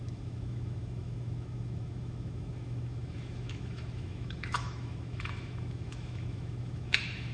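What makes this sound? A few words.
room hum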